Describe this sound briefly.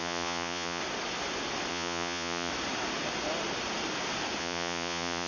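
A tall waterfall plunging down a rock face, making a steady, loud rushing roar of falling water.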